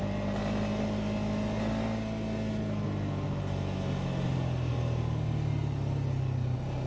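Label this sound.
ATV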